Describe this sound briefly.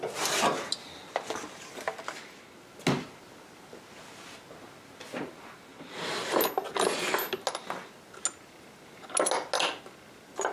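Workshop handling noise: small metal router fittings clinking and rattling as they are rummaged through in a wooden drawer, among scattered knocks and clunks.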